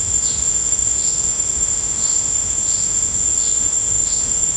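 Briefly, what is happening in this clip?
Steady high-pitched drone of insects.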